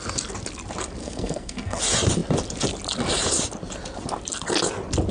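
Close-up eating sounds of people eating chicken curry and rice by hand: wet chewing and lip smacks with many small clicks. Fingers work the rice on steel plates, and a couple of longer hissing sounds come near the middle.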